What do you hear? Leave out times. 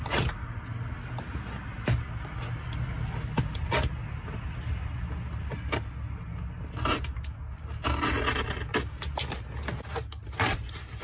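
Snap-off utility knife cutting through car floor carpet and its padding, with scattered sharp clicks and scrapes as the carpet is sliced and handled.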